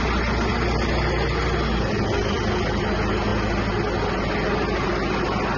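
John Deere 5090 tractor's diesel engine idling steadily, its low hum weakening about one and a half seconds in.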